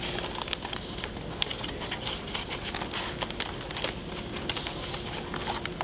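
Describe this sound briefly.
Foam board being handled and pressed into shape, with scattered crackles and light knocks, over a steady faint hum.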